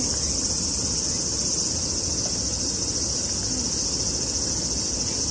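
Steady, high-pitched chorus of insects in the grass, running evenly without a break.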